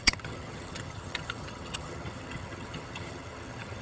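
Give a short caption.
Three sharp computer mouse clicks.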